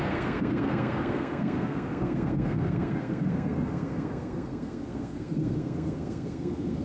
Sound effects > Natural elements and explosions
THUN-Samsung Galaxy Smartphone, CU Thunder Crash, Loud, Distant Rain Nicholas Judy TDC
A loud thunder crash and distant rain.
Phone-recording, rain, loud, crash, lightning, thunder, rumble, distant